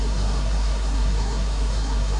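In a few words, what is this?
mains hum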